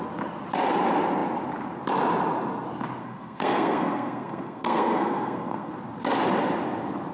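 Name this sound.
tennis racket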